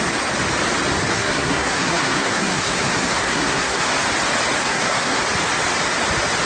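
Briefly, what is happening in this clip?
Ottawa River floodwater pouring through the wide-open spillway of the Chaudière Falls hydro dam: a steady, loud rush of churning whitewater at high flood flow.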